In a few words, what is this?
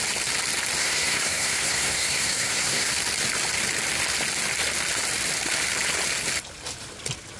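stream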